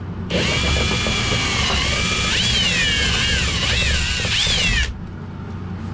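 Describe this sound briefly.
Kobalt cordless drill boring a small pilot bit through the boat's wall.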